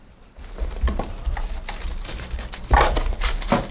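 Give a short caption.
A trading-card hobby box being opened by hand, with cardboard knocks and rustling.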